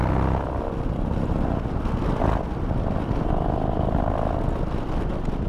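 Harley-Davidson Dyna Street Bob's V-twin engine running steadily while being ridden, with wind noise over it.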